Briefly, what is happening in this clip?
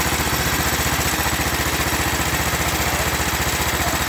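Race kart's two-stroke engine running on the stand with the rear wheels off the ground.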